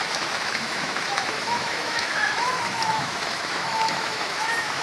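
Steady hiss of rain falling, with a few faint, brief distant voices.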